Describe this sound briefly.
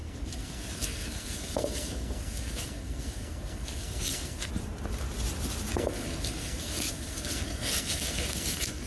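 Gear being handled inside a tent: rustling and crinkling of tent fabric and a silver foil-faced sheet. Several sharp knocks or clicks are scattered through it.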